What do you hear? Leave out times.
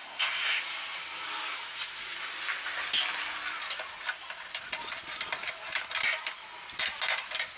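Irregular metallic clicks and clinks of a spanner and other hand tools being handled against a motorcycle engine's bare aluminium casing and nuts.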